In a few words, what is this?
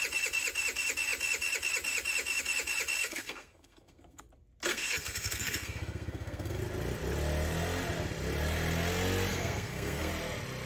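scooter engine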